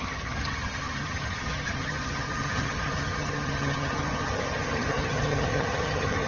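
Model diesel locomotive hauling a goods train on model track: a steady low running hum that grows louder as the train approaches.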